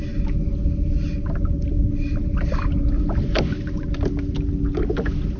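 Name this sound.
trolling motor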